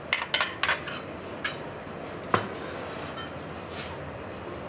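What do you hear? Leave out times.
Frozen peach pieces tipped from a plate clattering into a plastic blender jar.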